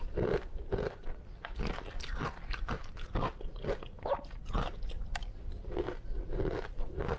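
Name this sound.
chewing ice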